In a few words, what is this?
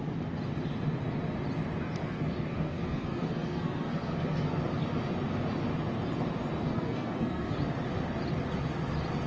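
aircraft engine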